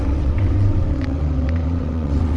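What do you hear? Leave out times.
Inside an Alexander Dennis Enviro200 single-deck bus on the move: steady engine rumble with a drivetrain whine that rises, steps and falls as the bus pulls away, changes gear and slows, and occasional rattles and knocks from the cabin.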